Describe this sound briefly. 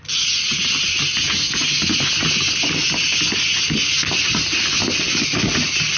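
Clockwork wind-up toy stag beetle running, its spring motor giving a loud, steady high whirr as the legs, horns and wings work.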